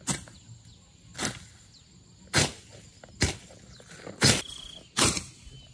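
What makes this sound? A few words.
crunching strikes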